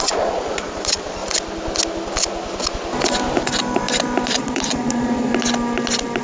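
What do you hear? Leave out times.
Sushi knife slicing raw chicken breast thin on a plastic cutting board.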